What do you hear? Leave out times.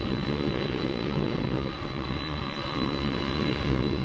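Boeing 747-400's four jet engines running at low taxi power as the jumbo taxis toward the microphone.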